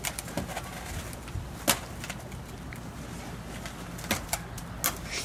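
Scattered knocks and creaks from a wooden picket fence being climbed over, as shoes and hands bump the boards. The sharpest knock comes about one and a half seconds in, with a few more later.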